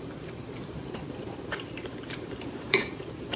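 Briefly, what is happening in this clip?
A few faint clicks of metal chopsticks tapping a ceramic plate while picking up rice cakes.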